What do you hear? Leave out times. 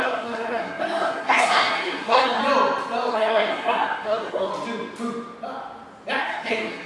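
People talking.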